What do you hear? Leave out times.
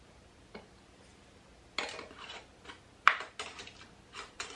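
Metal canning lids and screw bands being put on and twisted onto glass mason jars.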